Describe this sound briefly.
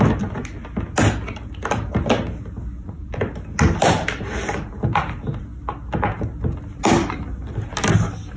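Retaining clips of a CommScope OFDC-B8G fibre-optic closure being levered shut with a screwdriver: irregular sharp plastic clicks and knocks, a dozen or so louder ones among smaller taps, as the plastic dome and base are handled on a tabletop.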